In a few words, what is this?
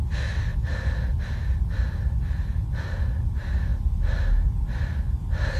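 breathing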